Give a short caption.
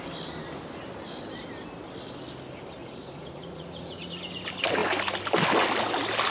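A hooked fish thrashing and splashing at the surface of a lake as it is played on rod and line, in several separate bursts of splashing.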